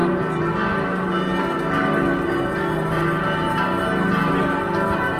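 Partial peal of four church bells ringing together, their strokes overlapping in an unbroken stream of ringing tones. Two bells are 1736 bells by Johann Baptist Dival, 1,400 kg on d' and 1,100 kg on e'. Two are 2013 Perner bells, 706 kg on f-sharp' and 421 kg on a'.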